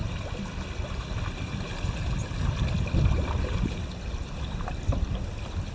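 Low, fluttering outdoor rumble, typical of wind buffeting the microphone, with a louder bump about a second before the end.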